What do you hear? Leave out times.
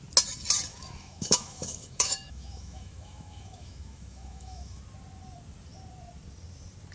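Metal utensils clinking on an aluminium kadai: scattered clinks.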